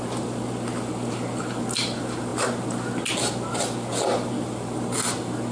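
Metal fork scraping and clicking against a styrofoam takeout container as fried rice is picked up: a string of short scrapes, the loudest a little past four seconds in, over a low steady hum.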